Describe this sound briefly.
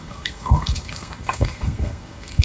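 A Shih Tzu chewing and crunching a napa cabbage leaf.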